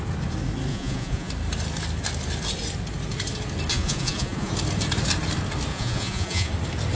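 A steady low machine hum under scattered clicks and scrapes from work on a dirty bicycle chain being cleaned.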